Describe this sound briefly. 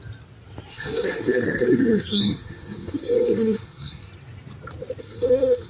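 Domestic pigeons cooing over and over in low, rolling phrases, several birds calling one after another.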